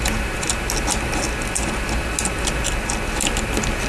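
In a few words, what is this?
metal parts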